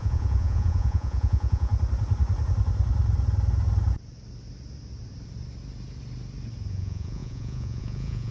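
Royal Enfield Himalayan's 411 cc single-cylinder engine idling close by with a fast, low thudding beat. About three and a half seconds in it suddenly gives way to a quieter motorcycle engine that grows slowly louder as the bike approaches.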